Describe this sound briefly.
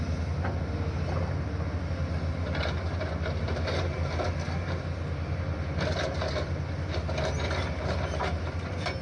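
Hydraulic breakers on two SANY SY335C excavators pounding asphalt blocks with rapid repeated blows, over the steady low drone of the excavators' diesel engines.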